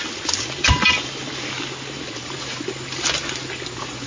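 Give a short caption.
A scatter of light taps and clicks.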